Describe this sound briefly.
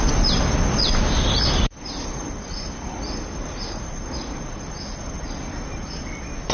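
Tropical riverbank ambience.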